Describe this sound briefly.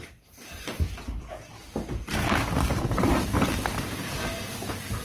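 Rustling of a plastic sack of dry dog food as kibble is scooped out by hand, with several short knocks and clicks among it.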